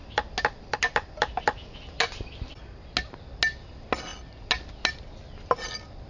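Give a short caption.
Cleavers chopping garlic and red chilies on round wooden chopping blocks.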